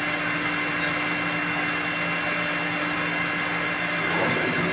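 30-horsepower rotary screw air compressor running steadily: a loud machine hum with several steady tones, which shift slightly about four seconds in.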